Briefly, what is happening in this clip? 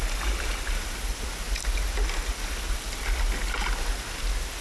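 Double-bladed kayak paddle stroking through calm river water.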